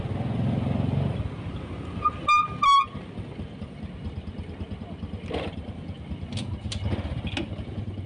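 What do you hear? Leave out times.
Motorcycle running and being ridden, its engine rising and falling, on a test of the freshly bled front disc brake.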